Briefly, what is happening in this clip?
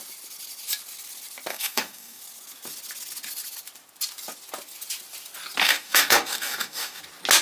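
Rubbing strokes and light clicks and knocks of larch wood parts being handled while they are coated with oil-wax.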